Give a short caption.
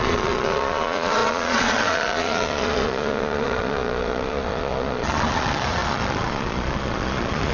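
City street traffic: a motor vehicle's engine hum rises in pitch as it pulls away, holds steady.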